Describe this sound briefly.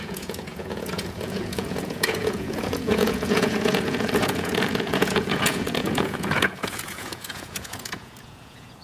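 Wheeled plastic garbage bin being rolled down an asphalt driveway, its wheels rumbling and the bin rattling with many small knocks.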